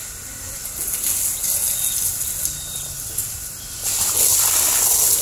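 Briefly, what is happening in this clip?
Water from a garden hose spraying and splashing onto the wet ground and plants, loud in spells and quieter in between as the hose is swung around.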